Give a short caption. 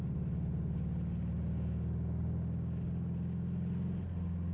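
Mazda 3's 2.3-litre four-cylinder engine running after it blew, heard from inside the cabin while driving, with a fart-can exhaust. Its note sounds like a Subaru.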